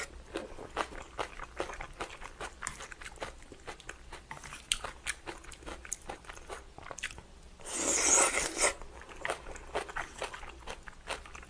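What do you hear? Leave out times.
Close-miked wet chewing and smacking of stir-fried glass noodles.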